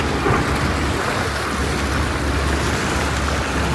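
Steady rush of a shallow, rippling river, with wind buffeting the microphone in a low, fluttering rumble.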